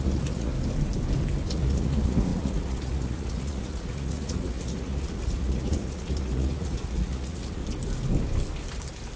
Chem. des Ronferons, Merville-Franceville-Plage, France - Summer Thunderstorm
Rain, Thunderstorm and animals, Zoom F3 and two mics Rode NT55.
20 July 2022, 13:47